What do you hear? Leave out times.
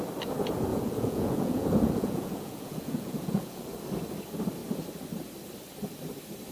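Thunder.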